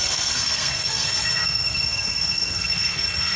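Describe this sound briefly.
Outdoor ambience.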